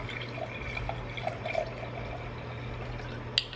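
Microwave oven running while reheating food: a steady low hum with fan whir. A single sharp click comes near the end.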